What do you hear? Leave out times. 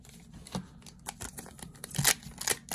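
Foil booster-pack wrappers crinkling as they are handled and torn open by hand, with scattered clicks and taps from the packs and cards.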